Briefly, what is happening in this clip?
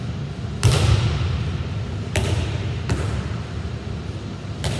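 A volleyball struck against a wall and passed back off the forearms, giving an irregular series of sharp smacks and thuds that echo in the hall, over a steady low hum.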